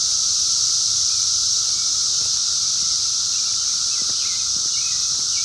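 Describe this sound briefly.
Chorus of Brood X 17-year periodical cicadas.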